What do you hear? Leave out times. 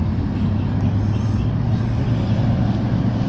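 Road traffic passing.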